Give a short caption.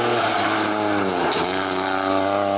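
Turbocharged rally cars driven hard one after another through gravel corners: engines revving, their pitch climbing and dropping again and again through gear changes and lifts, over the hiss of tyres on loose gravel.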